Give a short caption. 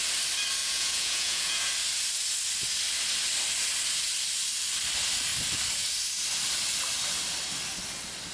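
DSB class F steam locomotive F 657 hissing loudly as it shunts, steam blowing out low at the front as from open cylinder drain cocks.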